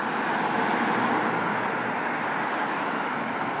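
Street traffic going by: a steady rush of car tyre and engine noise that swells slightly about a second in and then eases off, with a car passing close by near the end.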